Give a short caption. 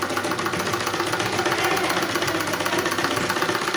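Renu sewing machine running steadily, stitching a seam along a pleat through a shirt and its lining, with a fast, even clatter of the needle.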